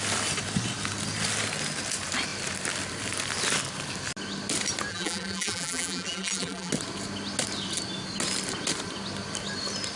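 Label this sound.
chopping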